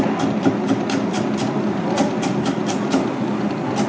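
Misono chef's knife slicing garlic cloves on a plastic cutting board: quick, light taps of the blade on the board, about four a second, in short runs with brief pauses. A steady low hum runs underneath.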